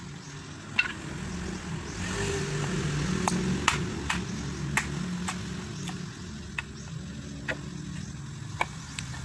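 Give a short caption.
Machete chopping and splitting firewood.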